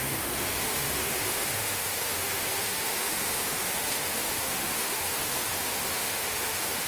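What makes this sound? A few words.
rain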